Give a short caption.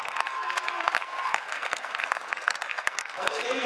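Drift cars on track: engines revving up and down in repeated sweeps, with tyre squeal and skidding under the engine noise.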